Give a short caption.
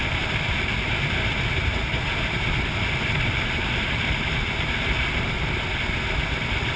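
Jet boat running steadily at speed on a river: an even engine and water-jet drone mixed with the rush of water past the hull, with no change in pace.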